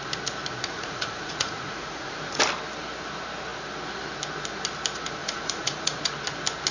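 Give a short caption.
Small hand tools clicking against metal parts set in a rifle's wooden buttstock.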